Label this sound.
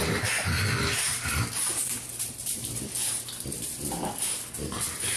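dog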